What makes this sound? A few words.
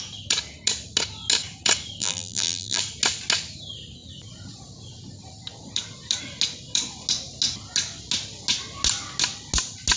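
hammer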